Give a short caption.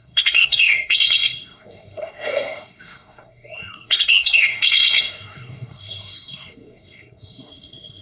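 Ruby-throated bulbul (kutilang emas) singing.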